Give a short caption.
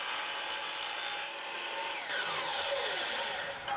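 DeWalt sliding miter saw with a Diablo blade running at full speed and cutting through an aluminum bar, with a steady high-pitched whine.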